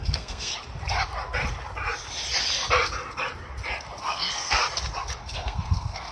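A young pit-bull-type dog making repeated short, excited vocal sounds during play.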